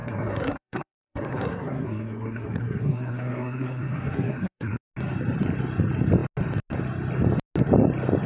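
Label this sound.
car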